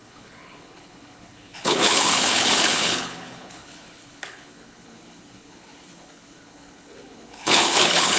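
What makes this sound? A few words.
sewing machine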